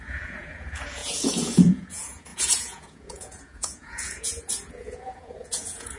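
Paper rustling and crinkling in bursts as paper leaves are pressed and wrapped around a ball for a paper cabbage, with a couple of light taps.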